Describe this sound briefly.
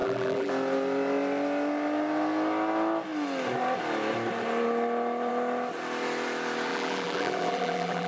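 Porsche 904 GTS race car engine pulling hard under acceleration.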